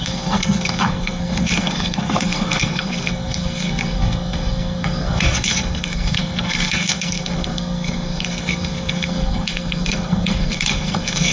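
Scattered small plastic clicks and light rustling as small multi-pin wire connectors are pushed into an electric skateboard's main board and the wires around them are handled, over a faint steady hum.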